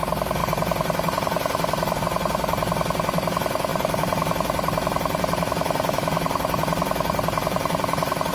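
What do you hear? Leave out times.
Ironton oilless air compressor pump running under load, pumping up its tank with a steady fast-pulsing clatter.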